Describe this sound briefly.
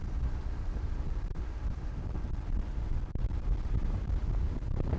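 Wind buffeting the microphone of a camera carried on an open motor vehicle on the move, over a steady low engine drone. The wind swells into louder gusts several times.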